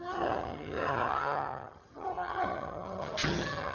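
Kendo practice in a wooden-floored hall: voices ring through the room, and about three and a half seconds in comes one loud, sharp crack of a kendo attack, the stamping step on the wooden floor with the bamboo sword's strike.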